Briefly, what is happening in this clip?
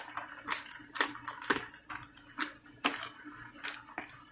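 Irregular scraping and tapping of a kitchen utensil as thick turnip and rice-flour batter is scooped and spread into a parchment-lined steaming pan.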